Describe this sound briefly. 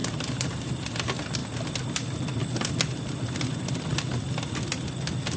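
Wood embers in a metal fire bowl crackling, with many irregular small snaps and pops over a low rumble.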